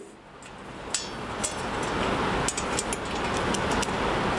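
Small metal screws and hardware clicking and clinking as they are handled, over a steady background hiss that swells up in the first couple of seconds.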